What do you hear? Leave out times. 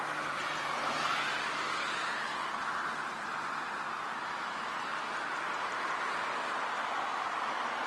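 Jet airliner engines passing close by.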